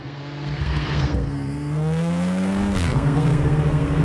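A 2019 Volkswagen Golf R's turbocharged 2.0-litre four-cylinder engine and exhaust under acceleration: the revs climb steadily, fall away sharply about three seconds in, then run on at a lower, steady pitch.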